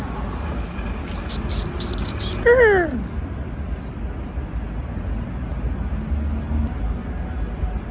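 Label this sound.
crow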